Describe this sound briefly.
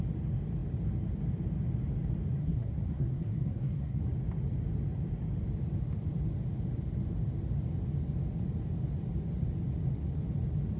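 Steady low rumble of a Boeing 747's engines and rushing air, heard inside the passenger cabin in flight.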